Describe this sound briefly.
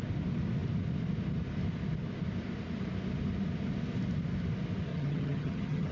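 Wind buffeting an outdoor microphone.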